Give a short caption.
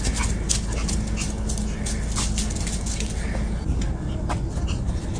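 Two small dogs, a Shih Tzu–Yorkie mix and a Pomeranian, playing and scuffling together.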